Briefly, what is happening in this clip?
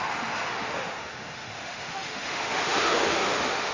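Small Mediterranean waves breaking and washing up a pebble beach.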